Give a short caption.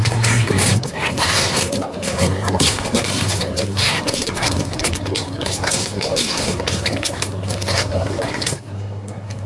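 Close-miked, wet eating by hand: rice and mutton curry squished between the fingers and chewed open-mouthed, with many quick smacks and crackles.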